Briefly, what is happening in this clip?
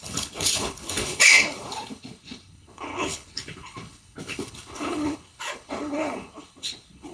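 Chihuahua puppies yipping and growling as they play together.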